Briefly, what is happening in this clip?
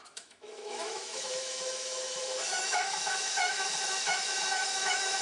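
KitchenAid Professional HD stand mixer switched on after a few clicks.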